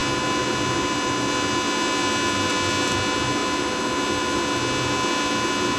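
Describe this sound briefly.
TIG welding arc running steadily with an even electrical buzz while a tack weld is laid.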